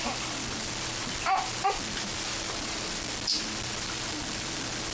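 A baby making a few short coos and babbling sounds: one just after the start, two about one and a half seconds in, and a brief high squeak about three and a half seconds in.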